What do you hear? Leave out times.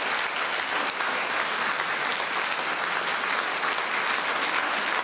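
Concert hall audience applauding steadily, a dense, unbroken clapping.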